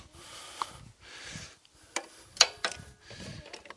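A few separate sharp metallic clicks and knocks over low rustling, from a socket and hand tools being handled at a lawnmower engine's spark plug.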